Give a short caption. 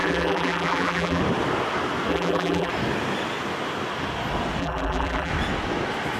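Jet engine roar of a twin-engine widebody airliner climbing away after take-off.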